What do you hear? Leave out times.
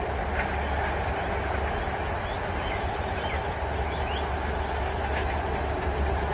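Steady rumble of a distant approaching passenger train hauled by an EP07 electric locomotive, growing slowly louder, with scattered short bird chirps over it.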